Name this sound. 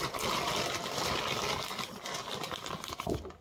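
plastic bag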